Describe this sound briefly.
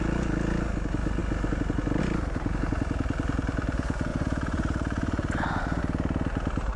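Dirt bike engine running while riding a rough track, its pitch rising and falling with the throttle, turning to a rapid pulsing beat in the later part.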